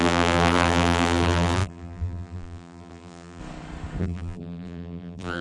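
Pickup truck pulling the boat trailer up the ramp out of the lake, its engine running under loud churning water, cutting off abruptly. A quieter stretch follows, with a single knock. Just before the end a Mercury outboard motor starts up.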